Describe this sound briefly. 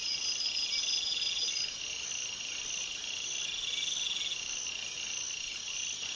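Night-time insect chorus trilling steadily in repeating high pulses.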